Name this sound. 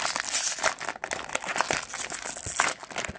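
foil wrapper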